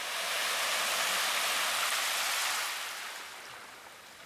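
Small waves washing up a sandy beach: a hiss that swells at the start, holds, and fades away over about three seconds.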